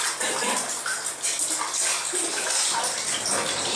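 Water running and splashing, an uneven hiss, with faint voices in the background.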